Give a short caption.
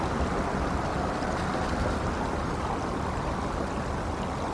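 Steady low rushing background noise from an outdoor camera microphone.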